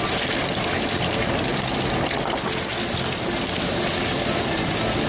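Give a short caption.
Eggs frying in hot cooking oil in a nonstick frying pan: a steady sizzle with fine crackling.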